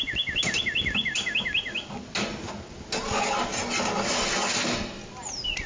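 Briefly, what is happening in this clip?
A bird gives a few falling chirps.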